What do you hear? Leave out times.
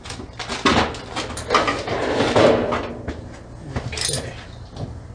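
Hand tools clinking and knocking on metal in scattered sharp clicks.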